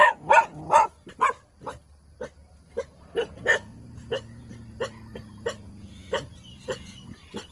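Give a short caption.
Dog barking in short, sharp barks.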